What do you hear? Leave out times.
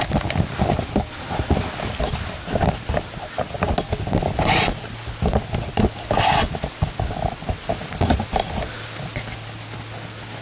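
Footsteps through forest leaf litter and undergrowth: irregular crunches and snapping twigs, with a few louder knocks.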